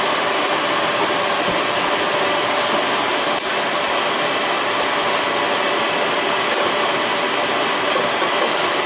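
Steady whoosh of cooling fans from running equipment in a server room, an even hiss with faint hum tones. A few light clicks as the inner rack rail is pressed onto the side of the server.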